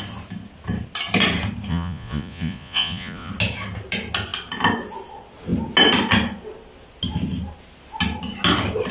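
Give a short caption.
A metal slotted spoon clinking and scraping against a glass bowl and plates as syrup-soaked fried pastries are scooped out, with many short, sharp clinks and knocks at an uneven pace.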